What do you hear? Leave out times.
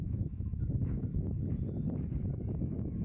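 Small stationary single-cylinder diesel engine running steadily with a rapid, dense knocking, loud and close. This is the engine that drives a forage chopper.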